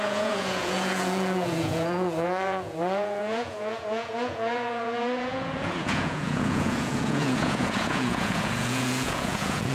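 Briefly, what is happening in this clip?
Rally cars, among them turbocharged four-cylinder Mitsubishi Lancer Evolutions, taking a bend one after another. Each engine revs up and down in repeated sweeps through gear changes as the car brakes, turns and accelerates away.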